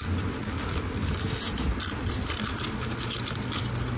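Thin cardboard packaging and a clear plastic capsule being pulled and torn apart by hand, with scattered crackles and sharp clicks.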